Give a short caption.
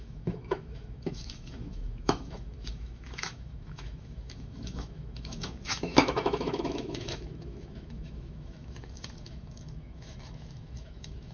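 Holographic vinyl decal being handled and peeled from its backing sheet: scattered small crinkles and clicks.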